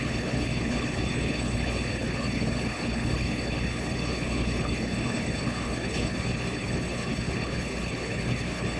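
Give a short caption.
CNC slitting and rewinding machine running, its servo-driven rollers and winding unit making a steady, even drone with several high whining tones over it and a few faint ticks.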